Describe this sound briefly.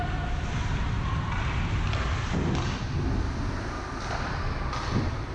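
Sounds of play during a youth game: a few scattered thuds and knocks over a steady background din, with faint distant voices.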